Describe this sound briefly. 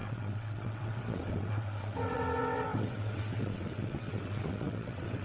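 Passenger express train running at speed, heard from an open coach door: a steady low rumble with the irregular clatter of wheels on the track and wind.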